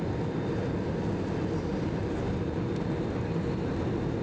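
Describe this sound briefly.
Airliner cabin noise from a window seat over the wing: the underwing turbofan engine and the airflow make a loud, even rumble with a faint steady hum, as the plane descends on approach.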